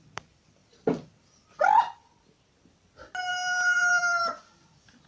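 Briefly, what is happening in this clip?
Chickens calling: a few short squawks.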